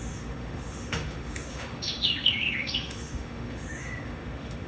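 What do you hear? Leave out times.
Birds calling: repeated short high chirps.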